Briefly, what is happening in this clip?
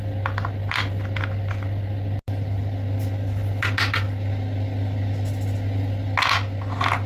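Wooden puzzle pieces clacking as they are picked up and set into the slots and pegs of a wooden board: sharp, irregular taps and clicks. A steady low hum runs underneath.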